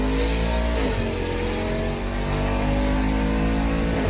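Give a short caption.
Cammed engine of a GM NNBS truck under hard acceleration, heard from inside the cabin.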